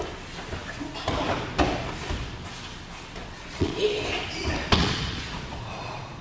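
Thuds and slaps of a person being thrown and breakfalling onto tatami mats, with rustling in between; the loudest thud comes about four and a half seconds in, with another about one and a half seconds in.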